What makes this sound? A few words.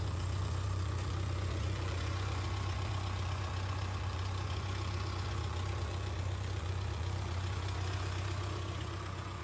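backhoe engine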